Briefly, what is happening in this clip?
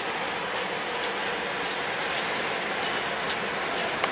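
ET22 electric locomotive rolling past on the track: a steady rush of wheel and rail noise with a few sharp clicks.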